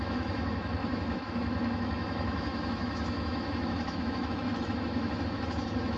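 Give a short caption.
Diesel engine of a Hino Blue Ribbon RC monocoque bus running steadily while the bus is under way, heard from inside the bus. The engine note holds an even pitch throughout.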